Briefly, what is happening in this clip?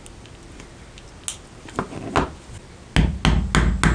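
A hard plastic camcorder battery case being forced open with a screwdriver and hammer: irregular knocks, taps and plastic cracking in several dense bursts, with quieter pauses between them.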